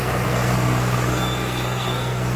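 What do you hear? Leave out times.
ACE DI 6565 tractor's diesel engine running steadily under load as it hauls a heavily loaded sugarcane trailer past.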